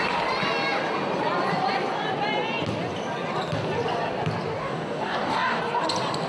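Basketball bounced three times on a hardwood arena court by a free-throw shooter, each about a second apart in the middle, over a steady murmur of crowd voices with a few short calls.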